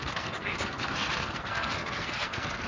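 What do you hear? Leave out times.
Strong wind buffeting a phone's microphone, a steady rushing roar with constant gusty thumps.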